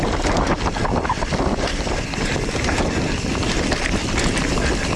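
Wind rushing over the microphone of a moving mountain biker, with a steady low rumble of knobby tyres rolling over a dirt trail. Scattered small clicks and rattles come from the hardtail bike as it jolts over bumps.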